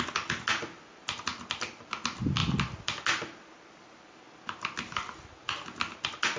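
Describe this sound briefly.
Typing on a Ducky One 2 Mini mechanical keyboard in a wooden case with XDA-profile keycaps.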